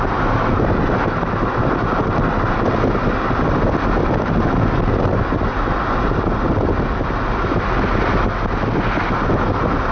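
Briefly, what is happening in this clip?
Car on the move: steady road and engine noise, with gusts of wind on the microphone.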